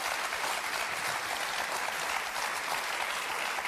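Studio audience applauding: many hands clapping at once in a steady, even stream.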